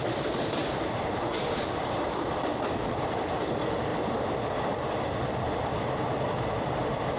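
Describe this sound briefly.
Passenger train running at speed, heard from the open window of a coach: a steady rush of wheel and rail noise with wind, and a clickety-clack of wheels over rail joints.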